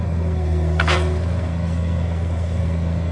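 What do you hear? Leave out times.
Cat mini excavator's diesel engine running steadily under load as its rotating grapple loads brush.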